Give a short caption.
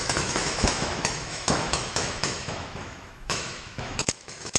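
Paintball markers firing: many sharp pops, singly and in quick strings of several shots.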